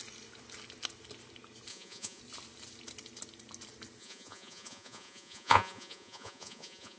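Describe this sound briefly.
Gravy with pork chops being stirred in a metal pan with a wooden spoon: scattered soft knocks and scrapes of the spoon against the pan over a faint steady hum.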